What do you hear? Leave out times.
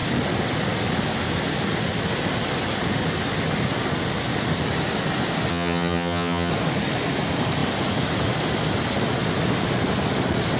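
Vedikettu fireworks barrage: explosions and crackling so rapid that they merge into a continuous loud roar.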